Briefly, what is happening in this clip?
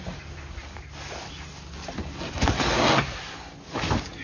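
Horsebox side door being handled and opened.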